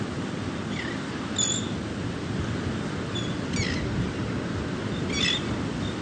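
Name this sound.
birds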